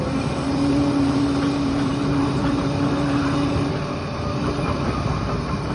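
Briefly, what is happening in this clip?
Liebherr 746 crawler bulldozer's diesel engine working under changing load, its pitch sagging and recovering.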